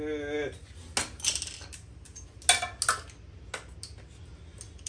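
Loose metal hardware and tools clinking as they are picked up and sorted by hand: a string of sharp, separate clinks at irregular intervals.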